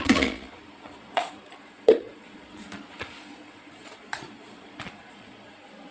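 A scrubbing brush rubs and scrapes against a stainless steel sink in one short, loud burst. It is followed by about six light, separate knocks and taps on the metal.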